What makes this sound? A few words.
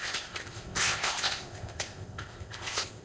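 parchment paper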